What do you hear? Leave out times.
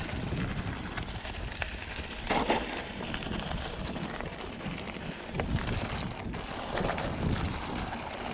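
Wind buffeting the microphone of a mountain biker's action camera, over the rumble and crunch of knobbly tyres rolling fast down a loose dirt-and-gravel trail. A few short, sharp high-pitched sounds cut through.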